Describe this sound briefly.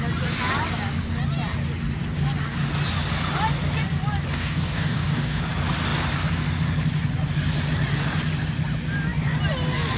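Steady low drone of a distant motor, with small lake waves washing on the shore and faint voices in the background.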